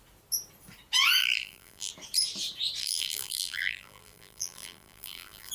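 Lovebirds calling: a quick run of high, sliding chirps and a few sharp squawks between about a half and three and a half seconds in.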